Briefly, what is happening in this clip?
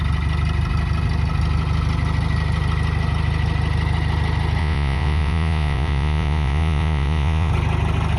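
John Deere tractor engine running steadily at low speed while the tractor moves about and tows a grain auger: a low, even, pulsing drone.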